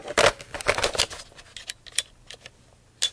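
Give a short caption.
A cassette tape and its plastic case being handled: irregular clusters of sharp plastic clicks and clacks.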